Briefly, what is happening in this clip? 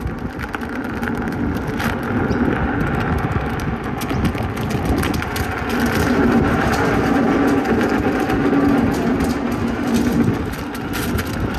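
Inmotion V12 electric unicycle riding along a path: tyre rumble on the surface and a steady hum from the hub motor, with scattered crackles of grit under the tyre.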